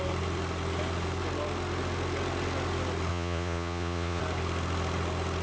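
Avant 528 compact loader's engine running steadily at an even speed while it powers the remote-controlled backhoe attachment.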